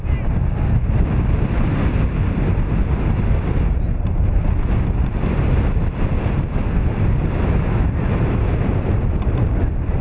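Wind buffeting the camera microphone: a loud, steady, low rumble.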